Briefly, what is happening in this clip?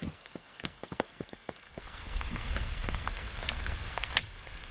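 Rain falling on a wet wooden deck and tent fabric, first as scattered drops ticking over a light hiss.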